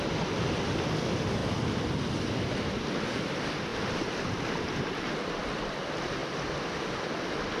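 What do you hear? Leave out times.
Sea surf surging and washing against a rocky shore, with wind buffeting the microphone.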